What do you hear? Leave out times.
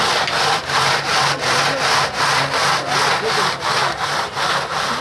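A metal pot being twisted rapidly back and forth in a bed of crushed ice.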